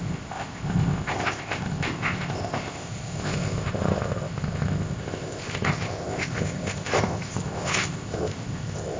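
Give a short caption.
Maine Coon cat purring steadily, close up. Scattered light taps and scrapes run through it.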